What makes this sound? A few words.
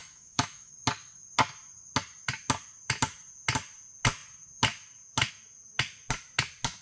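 tool strikes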